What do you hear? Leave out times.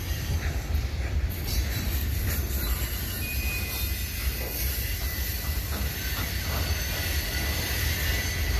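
Freight cars' steel wheels on a sharp curve: a steady rumble of wheels on rail, with high flange squeal coming and going as the cars grind around the curve.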